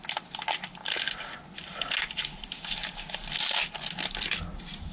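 Wrapper of a 1992 Impel X-Men trading card pack crinkling and tearing as it is pulled open by hand, in short scattered rustles, with louder crinkles about two seconds in and again near four seconds.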